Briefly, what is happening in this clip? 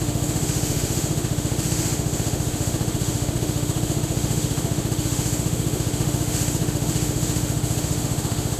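A wooden boat's engine running steadily with an even low drone that does not change in pitch or level, with some hiss of wind and water over it.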